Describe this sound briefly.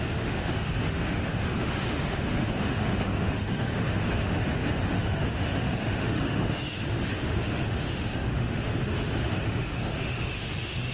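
Double-stack intermodal container train of well cars rolling steadily past: the continuous rumble and clatter of steel wheels on the rails.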